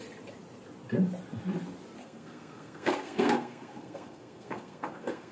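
A few faint knocks and clinks as a plastic funnel and mug are handled in the dishwasher tub while water is poured into the empty salt reservoir.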